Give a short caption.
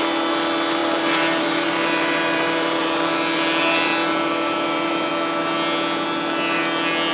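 Thickness planer running, its motor humming steadily.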